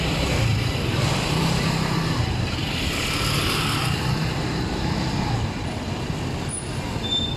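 Street traffic: a Sirio tram rolling away along its rails while motor scooters and a car pass close by, a steady low rumble of wheels and engines. A brief high squeak near the end.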